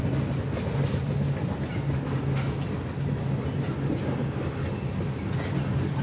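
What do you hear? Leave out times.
Freight train cars rolling past: a steady rumble of steel wheels on rail, with a few sharp clicks scattered through it.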